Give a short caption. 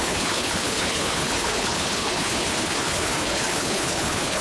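Ohanapecosh River pouring over small waterfalls and rapids into a pool: a steady, even rush of water.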